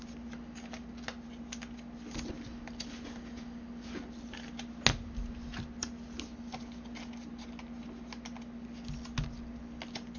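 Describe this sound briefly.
Scattered light clicks and taps from trading cards and card holders being handled on a desk, over a steady low hum.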